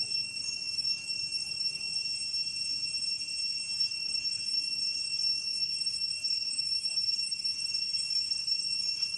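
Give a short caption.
A steady, loud, high-pitched drone made of two shrill tones held without change, over a faint low rumble.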